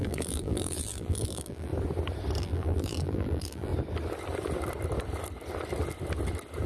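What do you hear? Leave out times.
Boat motor running steadily, with wind buffeting the microphone.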